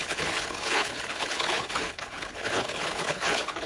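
Inflated latex modelling balloons rubbing and squeaking against each other as they are squeezed and pushed into a woven balloon ball, in a few uneven bouts.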